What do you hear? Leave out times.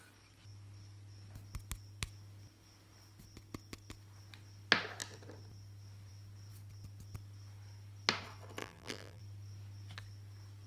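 Metal mesh sieve being tapped and shaken over a glass bowl to sift flour and cocoa powder. Runs of quick light ticks alternate with a few sharper single knocks, over a faint steady hum.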